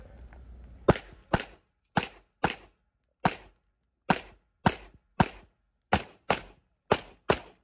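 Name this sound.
handgun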